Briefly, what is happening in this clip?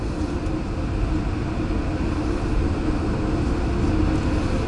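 Tornado wind at close range: a steady, dense, low rushing noise that grows gradually louder.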